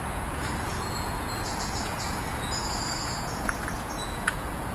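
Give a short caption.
Insects chirping in short high phrases that start and stop irregularly, over a steady background hiss.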